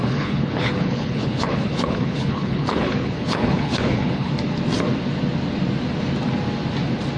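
Large kitchen knife slicing ginger root on a plastic cutting board: sharp knocks of the blade on the board, about two a second and unevenly spaced. A steady low rumble runs underneath.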